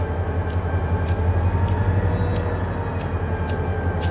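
Norfolk Southern EMD GP40-2 locomotive with its turbocharged V16 diesel, and its RP-E4D slug, moving slowly while shoving a freight train. There is a steady low engine drone with a high whine over it, and a regular high click about every two-thirds of a second.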